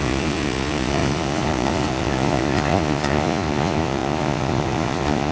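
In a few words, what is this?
excavator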